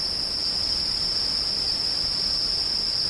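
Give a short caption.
Steady high-pitched chirring of crickets.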